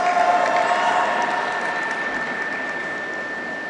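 Audience applause with a little cheering, dying away gradually. A held tone sounds over it for the first two seconds, and a faint thin high tone runs throughout.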